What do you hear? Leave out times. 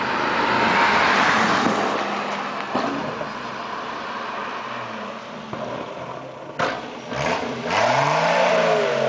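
1962 Opel Kapitän's straight-six engine revved hard again and again, its pitch rising and falling. Sharp bangs come from the exhaust, singly and in quick pairs, as the exhaust flamethrower fires.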